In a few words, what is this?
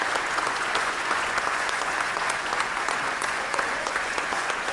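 applause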